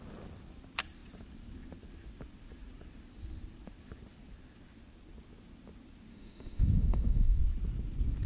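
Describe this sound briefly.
Wind buffeting the microphone as a low, uneven rumble.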